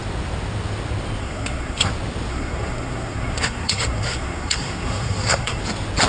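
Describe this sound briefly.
Sharp crackling clicks as paper and kindling are being lit for a campfire.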